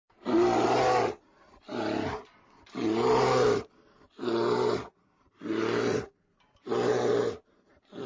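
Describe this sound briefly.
Grizzly bear roaring over and over.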